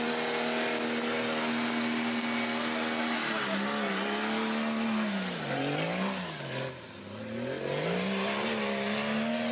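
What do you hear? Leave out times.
Off-road trial buggy's engine revving hard and held at high revs while it climbs a muddy bank, its tyres spinning and throwing mud.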